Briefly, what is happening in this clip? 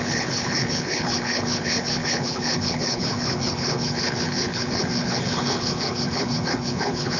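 Hand checkering tool scraping quick, even strokes into a walnut gunstock, cutting the checkering lines.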